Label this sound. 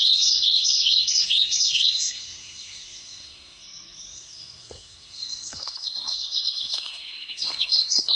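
songbird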